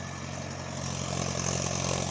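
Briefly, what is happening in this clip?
Tractor diesel engines of a Mahindra Arjun 555 and a New Holland 3600-2 working to free the Mahindra from deep paddy mud.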